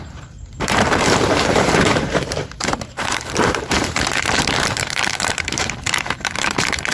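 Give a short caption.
Foil-lined plastic snack packets crinkling as they are handled, torn open and shaken out.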